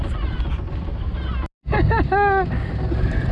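Steady low wind-and-water noise on a small boat at sea, broken by a sudden cut about halfway through. After the cut a person's drawn-out voice sounds twice, falling in pitch, with no clear words.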